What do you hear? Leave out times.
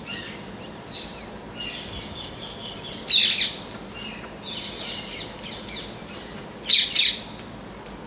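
Rose-ringed parakeets calling: scattered short chirps.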